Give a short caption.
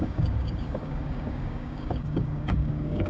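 Small clicks and rattles of a metal steering-wheel short hub and its plastic wiring connectors being handled as the wires are fed through the hub and the hub is worked onto the steering shaft.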